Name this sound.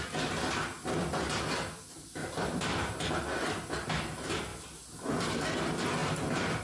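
metal clamps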